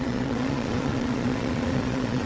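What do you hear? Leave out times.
Steady low hum with one strong droning tone, unchanging throughout.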